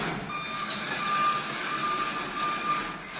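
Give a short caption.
Ride-on floor stripper running, its blade scraping and cracking up a bonded decorative gravel floor from concrete.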